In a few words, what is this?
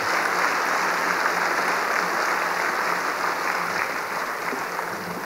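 applause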